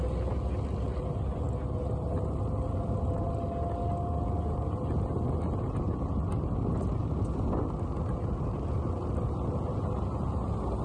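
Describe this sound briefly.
Steady road and wind noise of a moving vehicle, heard from inside it.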